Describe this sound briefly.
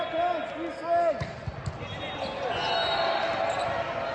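Voices of players and spectators calling and shouting in a large echoing sports hall during an indoor volleyball rally. Sharp ball contacts and short high squeaks of shoes on the court floor come through the voices many times.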